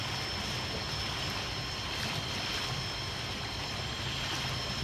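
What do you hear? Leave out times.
A small boat's outboard motor running steadily under way, with water rushing along the hull and wind on the microphone.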